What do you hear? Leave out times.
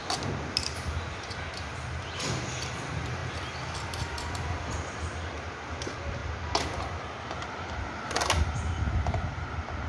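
Scattered light clicks and knocks from handling the metal parts of a ceiling fan during assembly, over a steady low rumble.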